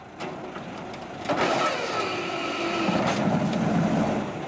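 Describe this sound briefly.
Automated side-loading garbage trucks emptying wheeled carts: the diesel engine runs up to drive the hydraulic lift arm, with repeated bangs and knocks as carts are lifted, shaken and set down.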